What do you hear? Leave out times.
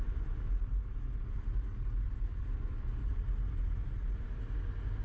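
Mahindra Bolero 4x4 pickup's engine running steadily under way, a deep rumble with a faint engine hum above it.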